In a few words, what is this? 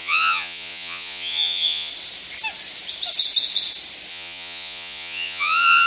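animal calls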